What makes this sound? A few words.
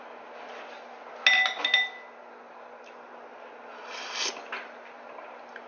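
soup spoon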